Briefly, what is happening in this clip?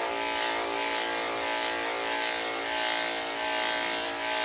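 Electric dog grooming clippers running with a steady buzzing hum, the blade crackling as it cuts through a heavily matted coat.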